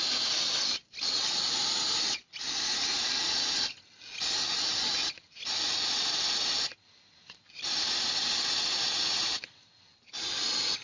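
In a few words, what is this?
aerosol spray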